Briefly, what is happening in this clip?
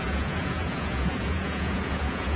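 Sawmill line machinery running: a steady, even rush of noise over a low electric-motor hum, with no single cut or impact standing out.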